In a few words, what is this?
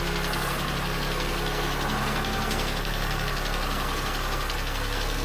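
tractor engine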